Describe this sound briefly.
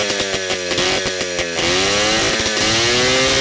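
WSK 125 single-cylinder two-stroke motorcycle engine running on a McCulloch chainsaw ignition, on its first trial run.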